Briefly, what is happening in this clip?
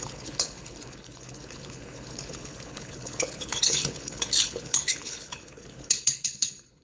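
A utensil stirring, scraping and clinking in a small ceramic dish as cornstarch and warm water are mixed into a slurry, over a steady hiss from a steaming pot.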